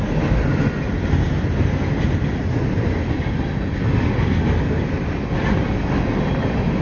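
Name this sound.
freight train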